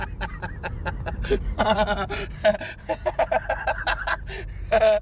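Laughter and indistinct voices inside a moving car, over a steady low road rumble.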